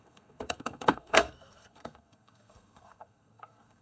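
A quick run of small clicks and knocks about a second in, then a few faint ticks: small parts being handled and set down on a workbench.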